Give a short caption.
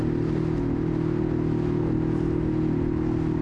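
A boat's engine running steadily under way, a constant drone, with water splashing and slapping against the hull at irregular moments.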